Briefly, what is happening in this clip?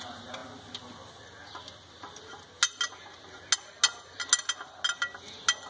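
Ratchet wrench clicking while an engine-mount bolt is run in: a quiet start.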